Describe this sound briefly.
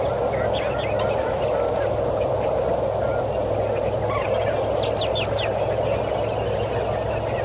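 Short high bird chirps in small scattered clusters.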